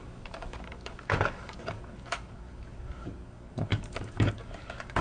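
A laptop's plastic case being handled and turned over on a desk: scattered clicks and knocks, with louder knocks about a second in and about four seconds in.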